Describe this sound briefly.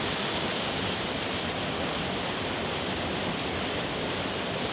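Waterfall pouring over a rock face hung with icicles and splashing onto mossy boulders: a steady rush of falling water.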